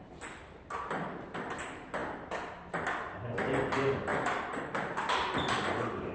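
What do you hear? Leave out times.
Table tennis rally.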